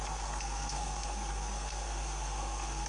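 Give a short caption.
Beavers chewing and crunching seed and grain, heard as faint, irregular small clicks over a steady low hum.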